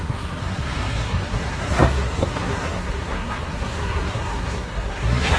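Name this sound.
vehicle engine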